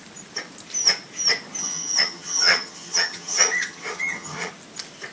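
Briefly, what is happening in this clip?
Kooikerhondje puppies eating mushy food from a shared plate: many short wet smacks and lapping clicks.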